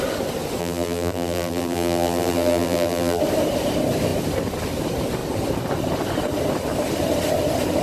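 Steady rumbling din of wind and rough water heard from a ship's open deck in a storm, with gusts buffeting the microphone.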